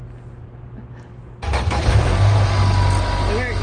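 A car engine with a dead battery, boosted by a portable jump starter clipped to it, starts suddenly about one and a half seconds in and keeps running with a steady low rumble.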